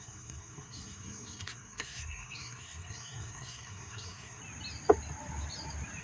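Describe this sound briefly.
A deck of tarot cards being shuffled by hand.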